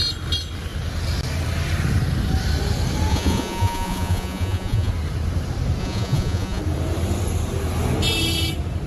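Street traffic: a steady low rumble of vehicle engines, with a short high horn toot about seven and a half seconds in.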